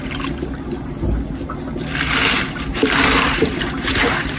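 Spinach leaves being washed by hand in a steel bowl of water. It is fairly quiet at first, then water sloshes and splashes as the leaves are swished about from about two seconds in, with a couple of light knocks.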